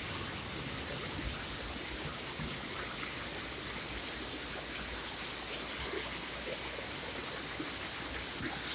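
Very heavy tropical rain pouring steadily, a dense hiss of drops on roof tiles and broad leaves. The hiss falls away near the end.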